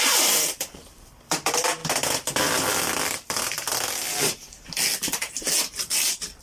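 Packing tape being pulled off the roll and pressed onto a cardboard box: two long rasping pulls in the first half, then a run of shorter rips and rubs.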